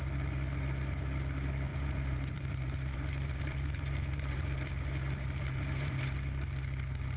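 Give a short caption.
MTD snow blower's 5 hp engine running steadily close by.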